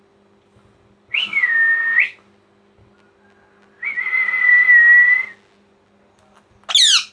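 Rose-ringed parakeet making two drawn-out whistled calls, each holding one pitch, then a short shrill screech of quick falling notes near the end, over a faint steady electrical hum.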